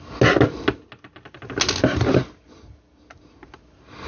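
Clicks and knocks of a small precision screwdriver and tiny screws being worked on the end of a metal power-bank case over a wooden bench, with a quick run of fine ticks a little over a second in and a sharper knock near the end.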